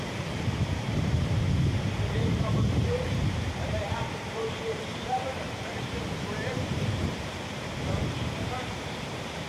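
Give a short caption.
Steady rushing roar of a large whitewater river rapid, with faint distant voices now and then.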